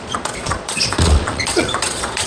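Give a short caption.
Table tennis rally: the plastic ball clicking sharply off the players' rubber bats and bouncing on the table in quick, uneven alternation.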